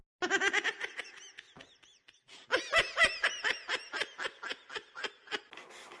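A person laughing hard in rapid, high-pitched peals, one after another. Near the end the laughter stops and a steady hiss begins.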